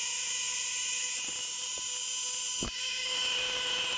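Two aircraft igniter plugs sparking continuously off 12-volt continuous-spark ignition modules: a loud, steady, hissing buzz with a high whine in it. One short thump comes about three seconds in.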